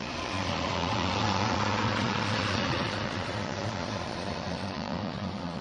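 John Deere 6910 tractor's six-cylinder diesel engine working under load while pulling a plough past, over a steady rushing noise. It grows louder about a second in and eases off after about three seconds.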